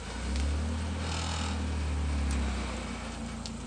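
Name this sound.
engine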